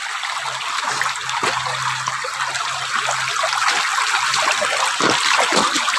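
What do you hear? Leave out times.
Shallow rocky stream running over stones, with footsteps crunching on gravel and rocks.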